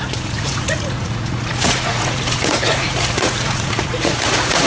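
Pool water sloshing, with a series of sharp slaps from about two seconds in as foam pool noodles are swung and strike bodies and the water, over a steady low hum.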